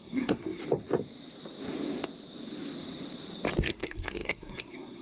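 Sharp clicks and knocks of pliers and hands working a small jig hook out of a bream's lip, with a quick cluster of knocks about four seconds in.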